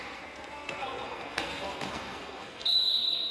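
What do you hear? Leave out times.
A futsal ball being kicked and bouncing on a hard indoor court, with voices echoing around a large sports hall.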